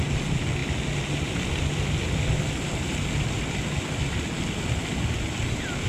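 Wind buffeting the microphone of a head-mounted action camera: a steady, unsteadily fluctuating low noise.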